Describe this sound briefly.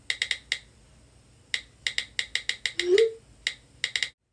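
Rapid phone-keyboard typing clicks in quick runs and bursts.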